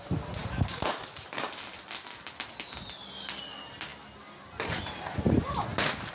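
Small hand-lit fireworks and firecrackers going off in scattered sharp cracks and pops over a steady high hiss, with a falling whistle about two seconds in.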